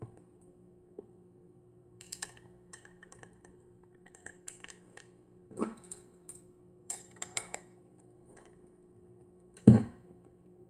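Handling noise of a Foca PF2B metal rangefinder camera being turned over in the hands: scattered clusters of light clicks and rattles, with one louder knock about nine and a half seconds in.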